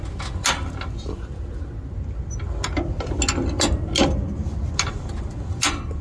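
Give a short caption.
High-lift farm jack being pumped by its handle, its pawls clicking as it ratchets up the bar to lift a truck flatbed, with sharp clicks at uneven intervals.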